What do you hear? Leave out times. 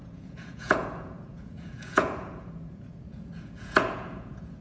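Kitchen knife slicing a carrot on the bias and striking a wooden cutting board.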